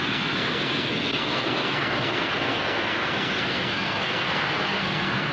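Avro Vulcan B.2's four Bristol Siddeley Olympus jet engines at takeoff power as the bomber climbs steeply away, a steady, even jet noise that holds at one level, heard on an old film soundtrack with little above the mid-highs.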